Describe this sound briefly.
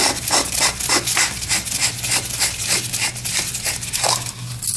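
Gloved hands twisting a two-stroke dirt bike carburetor's threaded top cap.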